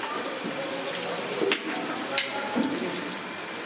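Chicken pieces deep-frying in a large kadai of hot oil, the oil sizzling and bubbling steadily.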